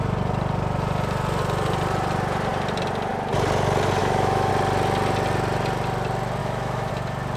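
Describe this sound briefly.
Riding lawn tractor's engine running steadily as it drives through snow, with the sound shifting abruptly a few times.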